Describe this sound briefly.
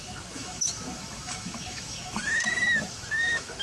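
Infant long-tailed macaque crying: a series of about eight short, high-pitched calls, each rising and falling in pitch.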